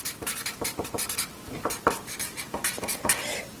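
Felt-tip marker writing on a sheet of paper: a run of short, faint strokes as the letters are drawn.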